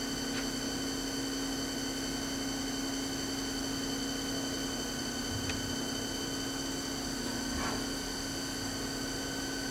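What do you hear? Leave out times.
1996 YCM Supermax CNC vertical machining center running a program with its spindle at about 7,600 RPM.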